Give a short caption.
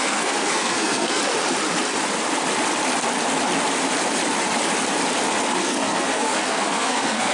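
Fast-flowing mountain stream rushing over rocks: a steady, even rush of water.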